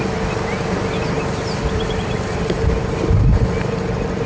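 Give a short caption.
Steady buzzing drone of insects, with small birds chirping now and then.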